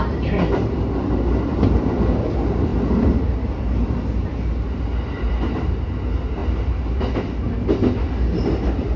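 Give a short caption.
E231-series electric train running on the rails, heard from just behind the cab: a steady low rumble of wheels and running gear.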